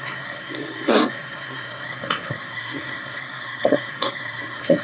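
Sounds of a person eating rice and mashed potato by hand: a few soft chewing and lip smacks spread through, and one short loud breathy burst about a second in. A steady electrical hum runs underneath.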